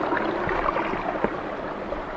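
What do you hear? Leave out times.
Shallow rocky stream trickling and gurgling over stones. It runs steadily.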